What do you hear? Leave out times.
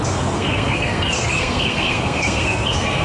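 Small birds calling with short, high chirps over and over, with a few brief trills, over a steady rushing background noise.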